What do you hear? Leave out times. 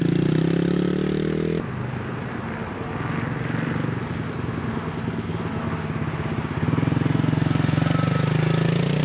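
Small youth dirt bike's engine running at low revs.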